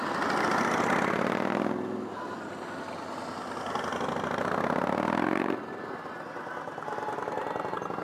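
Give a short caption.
Big cruiser motorcycles passing close by one after another, each engine swelling and rising in pitch as the bike accelerates away from the turn.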